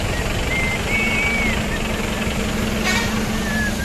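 Motorcycle engine idling steadily in a queue of road traffic, with thin high whistled notes coming and going over it and a brief click about three seconds in.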